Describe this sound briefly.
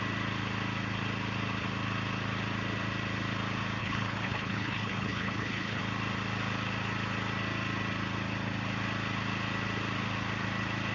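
Small gasoline engine running steadily at constant speed, with a thin high steady tone above its hum.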